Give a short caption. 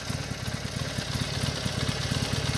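2020 Harley-Davidson Sportster 1200 Custom's air-cooled Evolution V-twin idling through its stock exhaust, with four short revs that rise and fall.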